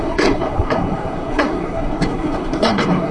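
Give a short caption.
Scattered light metallic clicks and knocks as the left half of a 1953 Harley-Davidson K model aluminium engine case is handled and lowered over dowel pins onto the right half.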